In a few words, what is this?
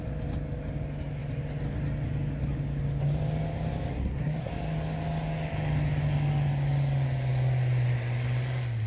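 truck engine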